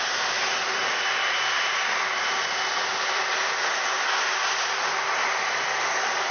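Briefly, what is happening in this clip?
Airliner turbofan engines running at low power as jets roll on the runway, a steady loud rush of jet noise.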